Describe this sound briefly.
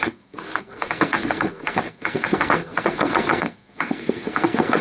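Small RC servos whirring in many short, stop-start bursts as the transmitter stick is moved, the whine rising and falling in pitch as the servo arms swing back and forth.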